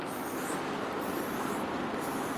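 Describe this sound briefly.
Chalk writing numbers on a blackboard in a series of short scratchy strokes, over a steady rushing background noise.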